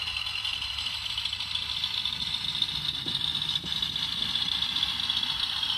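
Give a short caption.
Small model narrow-gauge locomotive running along the track, a steady high whirring hiss over a faint low hum that grows slightly louder as it comes closer.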